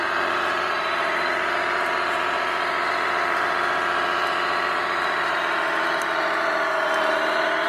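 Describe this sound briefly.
Radio-controlled Caterpillar D9 bulldozer model running with a steady engine-like drone.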